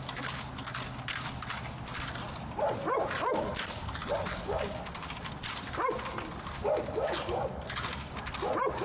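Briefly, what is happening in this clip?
A Belgian Malinois barking in short clusters of barks during protection work, among many rapid sharp cracks and slaps.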